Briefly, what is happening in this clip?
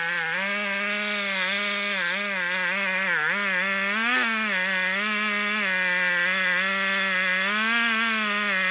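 Petrol two-stroke chainsaw running at full throttle in a chainsaw-mill frame, ripping a plank lengthwise from a log.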